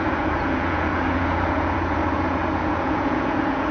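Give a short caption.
Embraer E195-E2's Pratt & Whitney PW1900G geared turbofan engines running at low taxi power.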